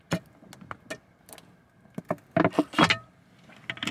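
Thin plastic water bottle crinkling and crackling as it is drunk from and handled: a scatter of short sharp clicks, with a louder burst of crackling about two and a half to three seconds in.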